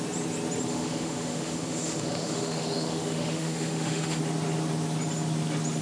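A steady low hum with several overtones, and faint short bird chirps and whistles high above it.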